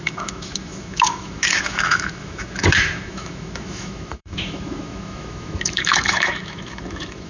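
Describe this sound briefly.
Eggs tapped and cracked against a ceramic bowl, giving a scattered series of sharp clicks and knocks, with egg dripping into the bowl.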